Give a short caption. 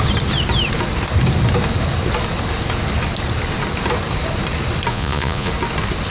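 Steady rain pattering on a window pane, mixed with the small irregular pops and crackles of a wood fire.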